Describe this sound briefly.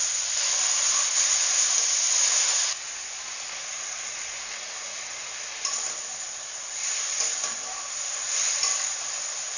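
Boiled taro greens (kochu shaak) hitting hot oil and spices in a metal kadai.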